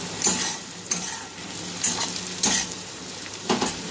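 Chopped onion, garlic and ginger sizzling in hot mustard oil and ghee in a metal kadai over medium heat, frying until their raw smell goes. A metal spatula scrapes across the pan about five times as the mixture is stirred; these scrapes are the loudest sounds.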